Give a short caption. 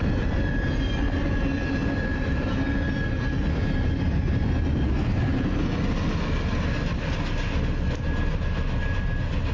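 Canadian Pacific double-stack intermodal container train passing close by, its wheels rumbling steadily on the rail.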